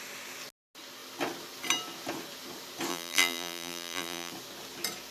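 Semolina sizzling in hot oil in a metal kadhai as it is roasted, with a utensil scraping and clinking against the pan several times as it is stirred, each clink leaving a short metallic ring. The sound drops out briefly about half a second in.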